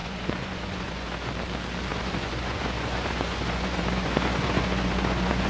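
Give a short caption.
Steady hiss and crackle of an old TV recording's soundtrack with a low hum under it, a few faint clicks, slowly growing louder. There is no programme sound.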